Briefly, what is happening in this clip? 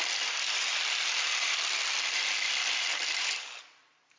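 Cordless reciprocating saw cutting through the steel wire cables of a catalytic converter cable cage.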